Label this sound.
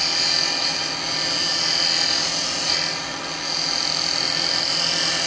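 wood lathe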